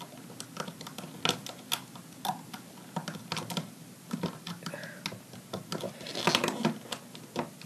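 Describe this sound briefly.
Irregular light clicks and taps of a loom hook and rubber bands against the plastic pegs of a Rainbow Loom as bands are hooked and looped.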